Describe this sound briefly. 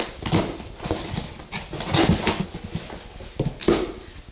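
A cardboard shipping box being opened by hand, with crumpled kraft packing paper rustling and crackling as it is pulled out, and plastic parts bags crinkling.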